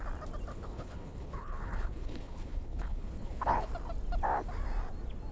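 Meerkats giving short, harsh alarm calls, about four in quick succession, at a lanner falcon attacking overhead.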